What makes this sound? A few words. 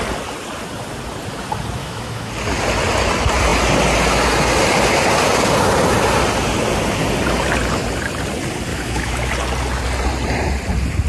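ocean waves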